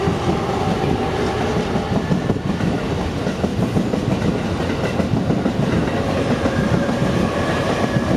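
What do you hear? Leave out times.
A JR East E217 series electric commuter train pulls out and runs past close by, picking up speed.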